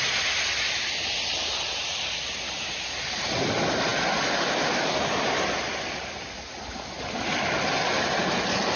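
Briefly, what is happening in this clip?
Small waves lapping and washing in at the edge of a calm sea.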